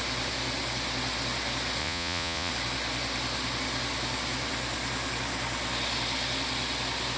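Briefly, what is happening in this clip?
Large vertical band sawmill running steadily, its blade ripping lengthwise through a teak log fed on the carriage.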